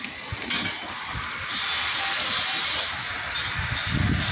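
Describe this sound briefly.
Water spraying from a hose in a high arc, a steady hiss.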